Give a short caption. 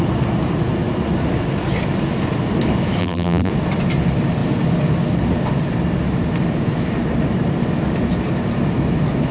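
Moving train heard from inside the passenger carriage: a steady low rumble of wheels on rails with a few faint ticks.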